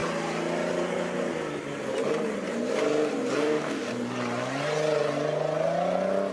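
Off-road buggy's engine revving hard under load, its pitch repeatedly rising and falling as the throttle is worked, with dirt spraying from the tyres.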